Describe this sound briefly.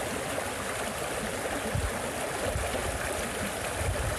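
Shallow, rocky creek flowing and trickling over stones in a steady rush of water, with occasional low rumbles.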